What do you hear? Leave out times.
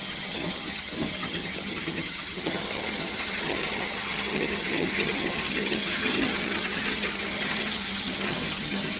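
Bachmann Skarloey model locomotive running on model railway track: a steady electric-motor whirr and hiss with faint clicking of wheels over the rails.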